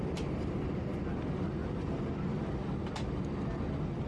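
Steady low rumble of an airliner cabin while the aircraft taxis, from the engines and the rolling airframe, with two faint ticks.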